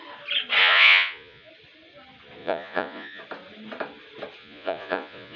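A short hiss of water spray about half a second in, then a run of quick, short chirps from budgerigars.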